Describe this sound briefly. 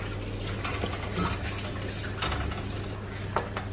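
Cooking clatter at a gas range: a few sharp clanks and scrapes of a pan and utensils.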